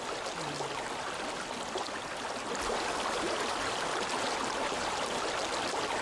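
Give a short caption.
Small rocky stream running, a steady rush of water over stones.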